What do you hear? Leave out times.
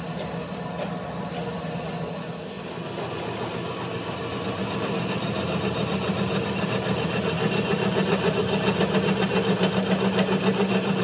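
Metal lathe running, spinning a welded truck drive shaft tube.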